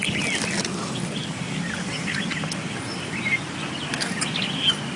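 Birds chirping in short, scattered calls over a faint low steady hum.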